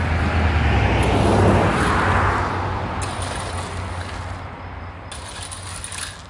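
A vehicle passes by, its noise swelling to a peak about one and a half seconds in and then fading away. Near the end come a few light metallic clinks.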